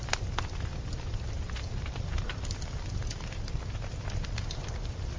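Wood cooking fire crackling: scattered sharp pops over a steady low rumble.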